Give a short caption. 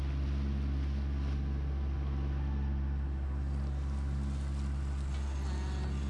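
A sailboat's auxiliary engine running steadily under way: an even hum over a heavy low rumble that does not change.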